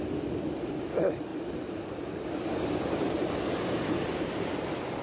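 Ocean surf washing and breaking around the shoreline, with wind buffeting the microphone in a steady rumble. A short thump about a second in is the loudest moment, and the hiss of washing water swells past the middle.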